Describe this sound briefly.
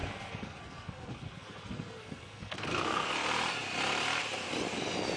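Dinli 700 ATV engine revving hard under throttle and easing off in several long runs, its pitch rising and falling as the quad accelerates for wheelies through a CVT fitted with a Dr. Pulley HiT clutch.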